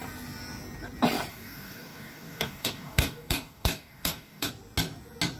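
Sharp knocking: one louder knock a little past a second in, then a steady run of knocks at about two to three a second from about two and a half seconds in.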